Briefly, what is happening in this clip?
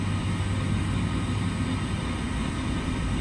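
Steady mechanical drone of running machinery.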